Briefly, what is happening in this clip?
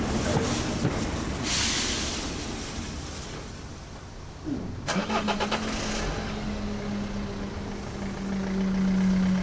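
Hunslet Austerity 0-6-0 saddle tank steam locomotive moving slowly past at close range: steam hissing and wheels and rods knocking over the rails.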